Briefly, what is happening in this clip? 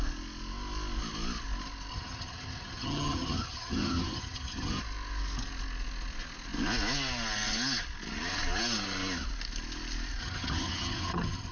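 Dirt bike engine being ridden, revving up and dropping back over and over as the throttle opens and closes through the turns, over a steady low rumble.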